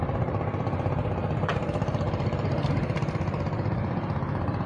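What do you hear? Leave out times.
Small boat engine idling steadily, a low chugging that runs unchanged.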